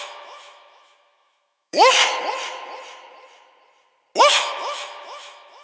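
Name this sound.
delay effect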